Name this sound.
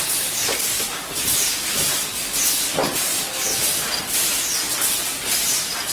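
pneumatic machine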